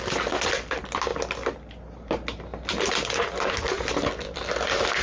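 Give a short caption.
Plastic toy packaging crinkling and rustling as small figure accessories are unpacked.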